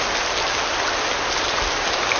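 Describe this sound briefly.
Steady rain falling on pond water and lily pads, with scattered single drops ticking out of the hiss.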